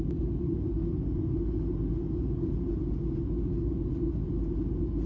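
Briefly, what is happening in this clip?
Steady low rumble of jet engine and airflow noise inside the cabin of a Boeing 737-900ER in flight, from its CFM56-7B turbofans.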